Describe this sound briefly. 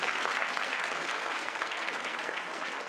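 Theatre audience applauding: a few first claps.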